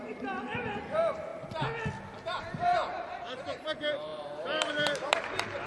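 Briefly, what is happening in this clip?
A man's voice talking throughout.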